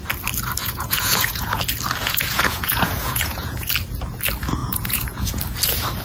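A Shih Tzu chewing a small hard dog treat, with faint, irregular crunches.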